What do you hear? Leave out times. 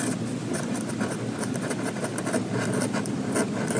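A Nikko G steel flex nib on a modified Jinhao pen scratching faintly across paper as calligraphy strokes are written, in small irregular scratches and ticks.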